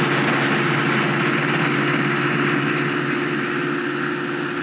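Light aircraft's piston engine and propeller droning steadily in cruise, heard inside the cockpit with a hiss of airflow over it; it eases slightly about three seconds in.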